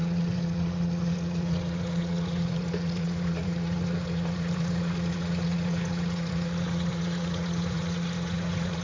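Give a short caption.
Water showering from a top-loading washing machine's fill inlet into sudsy water in the drum: a steady splashing with a low steady hum underneath.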